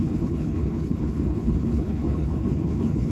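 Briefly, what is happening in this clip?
Boeing 737-800 cabin noise while taxiing: a steady low rumble and hum from its CFM56-7B jet engines at low power, heard from inside the cabin, with faint passenger voices underneath.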